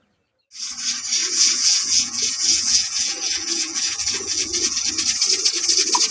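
A few faint animal calls, then from about a second and a half in a loud, steady rasping rub with a rough rhythmic scrubbing pulse, which breaks off near the end.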